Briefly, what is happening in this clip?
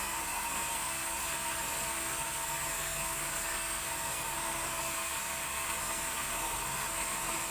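Large band sawmill running: a steady, loud mechanical din with an even whine over it, unchanging throughout.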